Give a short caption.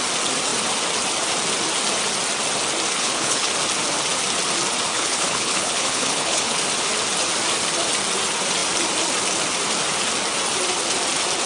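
Steady, even hiss of falling rain.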